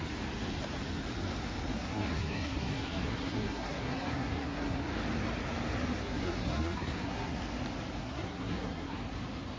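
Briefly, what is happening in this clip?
Steady outdoor street ambience.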